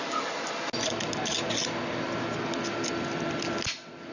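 Strips of metal carpet staples clicking as they are handled and loaded into a carpet stapler's magazine: a run of light clicks about a second in, then one sharp metal click near the end and a fainter one after it.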